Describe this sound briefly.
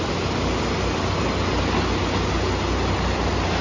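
River rapids rushing over and between rocks: a steady, even rush of whitewater.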